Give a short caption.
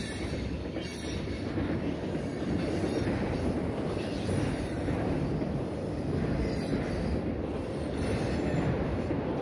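Freight train cars (autoracks and a boxcar) rolling past close by: a steady, loud rumble and rattle of steel wheels on the rails, with irregular clanks.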